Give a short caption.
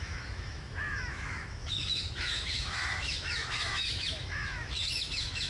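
Several birds calling at once, a busy chorus of short, repeated calls and chirps, over a low steady rumble.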